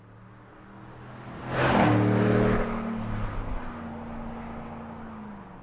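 Ram Rebel pickup truck driving past: its engine note builds as it approaches, a loud burst of tyre and wind noise as it passes about two seconds in, then the engine note drops slightly in pitch and fades as it moves away.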